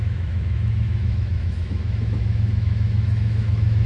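Freight train's open-top cars rolling past, a steady low rumble of steel wheels on the rails.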